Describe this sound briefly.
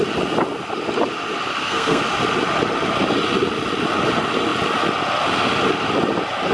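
John Deere tractor's diesel engine running steadily under load while its mounted snowblower spins and throws snow.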